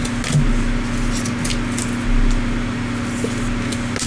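Plastic trading-card pack wrapper crinkling and cards being handled and flipped through, with sharp crackles about half a second in and near the end. A steady low electrical hum sits underneath.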